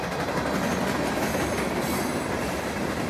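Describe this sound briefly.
Freight train cars (tank cars and boxcars) rolling past.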